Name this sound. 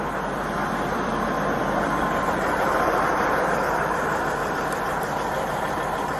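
rummaging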